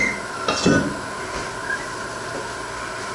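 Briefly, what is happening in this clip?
A porcelain cup set down on a wooden cutting board.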